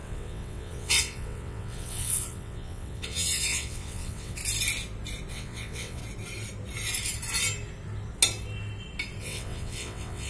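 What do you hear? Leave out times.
Occasional short clinks and scrapes of metal kitchenware, about ten scattered through.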